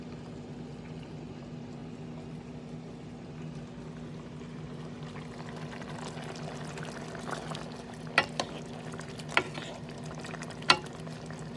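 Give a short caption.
A hot pot of shrimp and vegetables in coconut cream cooking.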